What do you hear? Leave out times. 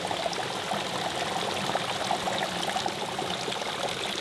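Waterfall pouring into a plunge pool, with water dripping and trickling off a rock face: a steady rush of falling water that jumps in level a few times.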